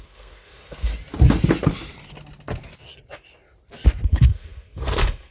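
A door being opened: a series of irregular knocks, thumps and rustles, ending in a sharp knock.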